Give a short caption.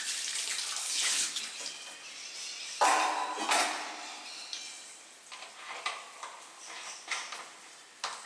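Kitchen tap running into the sink while a dish is rinsed and scrubbed with a sponge. The water stops.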